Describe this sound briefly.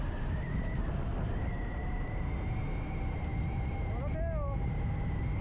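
Electric motorbike's 8 kW motor whining, its pitch rising as the bike gathers speed, holding steady.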